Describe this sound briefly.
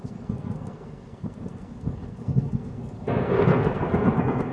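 Thunderstorm: a steady noisy rumble.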